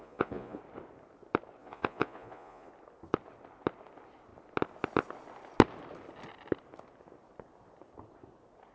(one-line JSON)
{"title": "Olsztyn, New Year - New Year fireworks", "date": "2008-01-01", "description": "New Year celebration. Fireworks, people shouting. Some talks near microphone.", "latitude": "53.77", "longitude": "20.44", "altitude": "118", "timezone": "Europe/Warsaw"}